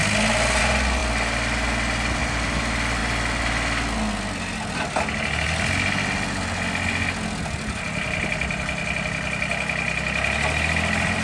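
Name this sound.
tractor engine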